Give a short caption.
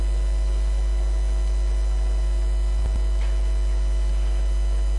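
Steady electrical mains hum with a stack of overtones.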